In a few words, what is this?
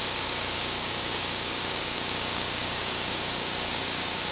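static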